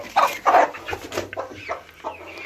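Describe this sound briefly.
A broody hen clucking softly and grumbling on her nest as her eggs are handled.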